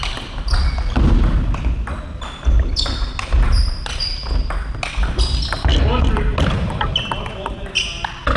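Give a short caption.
Table tennis rallies: the ball clicking sharply off bats and table, some hits with a short high ping, and loud low thuds from the players' footwork on the wooden hall floor.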